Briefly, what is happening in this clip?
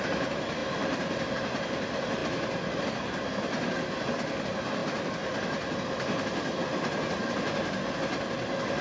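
A CN freight train passes at speed.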